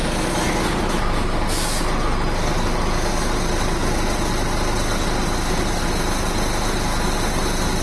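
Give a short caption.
Scania CN94UB OmniCity city bus heard from inside the passenger cabin while driving: steady diesel engine and road noise.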